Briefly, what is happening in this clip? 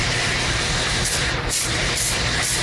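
Steady low hum of laboratory equipment.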